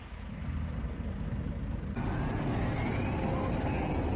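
Heavy multi-axle truck on the road, a low rumble; about two seconds in it cuts to a louder, steadier truck engine noise.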